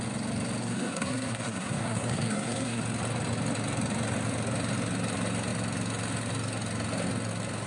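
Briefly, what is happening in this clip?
Engine of a remote-control tracked orchard sprayer running steadily as the machine drives along.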